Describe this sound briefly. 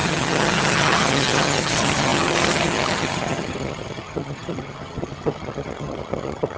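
A Cessna single-engine propeller airplane's piston engine runs at steady taxi power as it taxis past, loud and even-pitched.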